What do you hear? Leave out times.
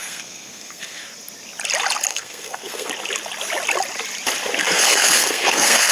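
River water splashing and sloshing irregularly around swimming golden retrievers, over a steady flow of stream water.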